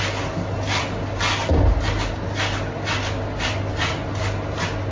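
Hands rubbing and squeezing through a wet Jackapoo puppy's knotted coat, working product into the tangles to loosen them: soft swishing strokes about twice a second. One dull thump comes a little under two seconds in, with a low steady hum underneath.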